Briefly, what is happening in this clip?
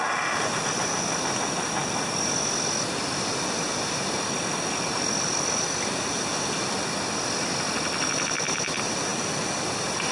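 Evening insect chorus, crickets or similar, chirping in a steady high-pitched band that swells and fades.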